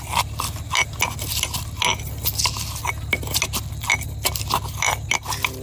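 Chillies being pounded with a metal pestle in a steel tumbler: irregular sharp knocks, two or three a second, over a low rumble, stopping about five and a half seconds in.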